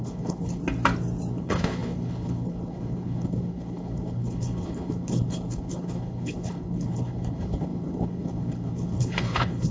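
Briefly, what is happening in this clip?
Metal tongs clicking and tapping against a nonstick frying pan as fried bread pieces are lifted out of hot ghee and fresh slices are laid in. Scattered sharp clicks over a steady low hum.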